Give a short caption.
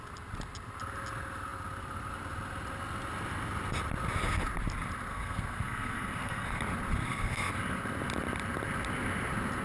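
BMW motorcycle riding a rough dirt track.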